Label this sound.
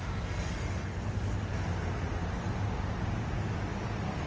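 engine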